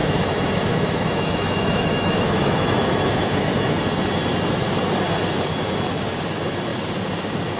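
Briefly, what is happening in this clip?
Helicopter turbine engine running: a steady high-pitched whine over a dense, even rushing noise, with no change in pitch or level.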